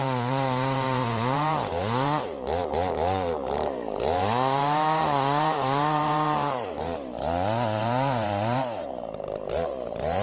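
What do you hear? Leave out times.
Two-stroke chainsaw at high revs cutting into the base of a sengon tree trunk, the engine pitch repeatedly sagging and recovering as the chain loads up in the cut.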